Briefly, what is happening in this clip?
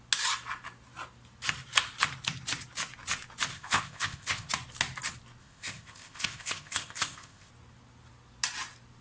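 Kitchen knife slicing carrots on a plastic cutting board.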